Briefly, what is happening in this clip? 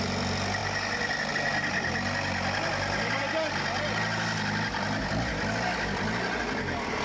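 Off-road competition buggy's engine running under load, its pitch rising and falling as the throttle is worked in the mud.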